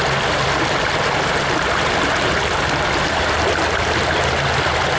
Cedar Creek Park, Parkway Boulevard, Allentown, PA, USA - Stream
A flowing stream through a park just outside of campus. This stream is a great place to sit and reflect, and this sound bite hopefully carries that calming atmosphere to you.